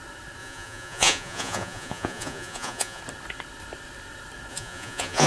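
Small flush side cutters snipping through a sleeved LED strip: one sharp snip about a second in, followed by a few faint clicks and a louder handling rustle near the end.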